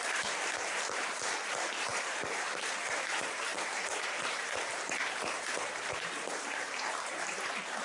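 Congregation applauding, many hands clapping together and gradually thinning out toward the end.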